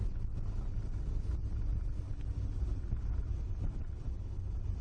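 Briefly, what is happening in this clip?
Toyota AE86 Corolla driving at steady speed on an expressway: a constant low engine and road rumble.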